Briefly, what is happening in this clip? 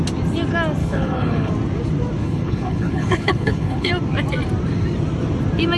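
Steady drone of a passenger airliner's cabin, engine and air noise running evenly, with voices over it.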